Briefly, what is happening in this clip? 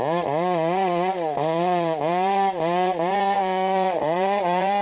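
Husqvarna 372 two-stroke chainsaw running at full throttle in a cut.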